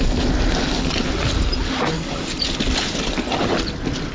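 Propain Tyee mountain bike rolling down a wet, leaf-covered dirt trail: a steady rumble of tyres and riding noise, with a few sharp knocks from the bike over bumps.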